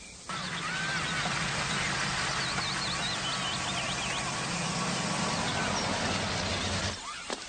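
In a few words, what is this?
birds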